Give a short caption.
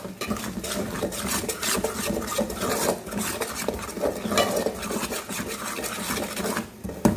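Steel spoon stirring a thick chilli-and-turmeric masala in a metal pan, scraping and clinking against the pan's bottom and sides in quick, irregular strokes.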